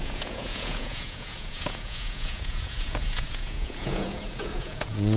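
Food frying on a wood-fired cooking stove, a steady sizzle with scattered small pops and crackles.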